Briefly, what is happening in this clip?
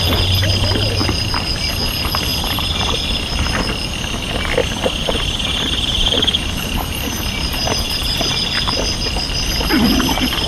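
A night chorus of insects chirping, with layered high-pitched pulsed trills that repeat over and over at several pitches, and faint scattered clicks and rustles underneath.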